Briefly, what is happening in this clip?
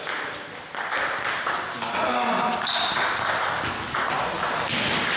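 Table tennis ball clicking back and forth off the bats and the table in a fast rally, many sharp ticks in an uneven rhythm, with voices in the hall in between.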